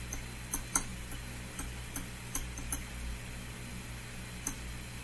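Light, irregular clicks and taps of a stylus on a tablet screen during handwriting, about ten in a few seconds, over a faint low hum.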